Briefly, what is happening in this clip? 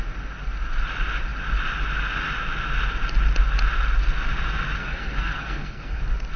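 Mountain bike descending a dirt forest trail at speed, heard from a helmet-mounted camera. Heavy wind rumble on the microphone and a steady buzz of riding noise are broken by frequent sharp rattles and knocks as the bike hits bumps.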